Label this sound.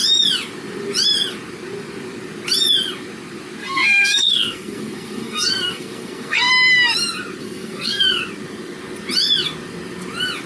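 kitten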